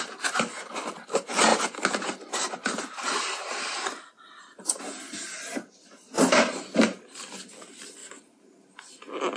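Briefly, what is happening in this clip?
Brown cardboard shipping carton being torn open by hand and its flaps pulled apart, with irregular tearing, scraping and rustling of cardboard.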